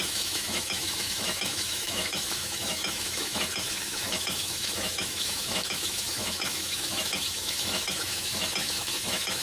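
Food sizzling in a frying pan while a spatula stirs it, a steady frying hiss with a sharp click of the spatula against the pan about every three quarters of a second.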